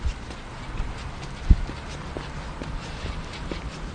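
Footsteps of a person walking, picked up close by a hand-held camera, with one sharper knock about one and three-quarter seconds in.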